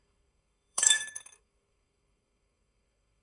Sound effects > Objects / House appliances
Throwing a spoon into an empty glass
I throw an empty steel spoon into an empty glass. This audio is presented exactly as recorded, with no editing, processing, noise reduction or added effects
spoon, kitchen, glass